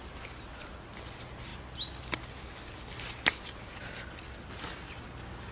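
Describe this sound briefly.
Sorrel leaves being picked by hand: leaves rustling, with a few sharp snaps as stems are broken off.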